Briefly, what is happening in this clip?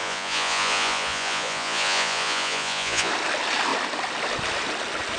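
Sea water lapping and washing against rocks, with gusts of wind bumping the microphone in low, irregular thumps.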